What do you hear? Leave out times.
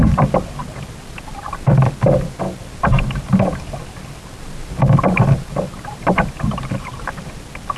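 Kayak paddle strokes.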